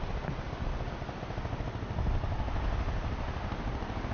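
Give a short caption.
Honda CRF 250 Rally single-cylinder motorcycle riding on a rough dirt road, engine running under heavy wind buffeting on the microphone.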